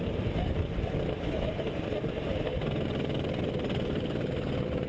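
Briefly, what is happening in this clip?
Rental kart's engine heard from on board, running hard on a lap, its pitch wavering up and down with the throttle through the corners. Under it is a steady rushing noise.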